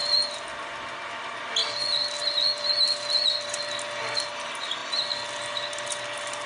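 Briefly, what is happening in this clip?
Milling machine with a large drill bit cutting a one-inch hole in a solid aluminum block.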